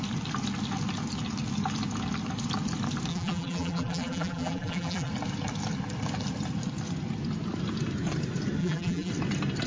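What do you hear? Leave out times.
Arancini deep-frying in hot oil.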